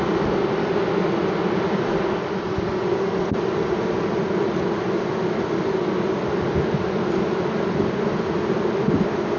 sound of the bees entering a bee hive.. recorded during the annual spring cleaning of the hives
California, United States of America